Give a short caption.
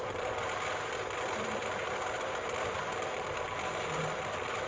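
Firecrackers packed inside a burning effigy going off in a dense, continuous crackle, with no break.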